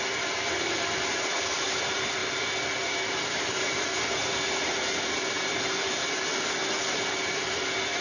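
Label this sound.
pressure washer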